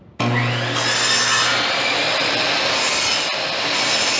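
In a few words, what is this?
miter saw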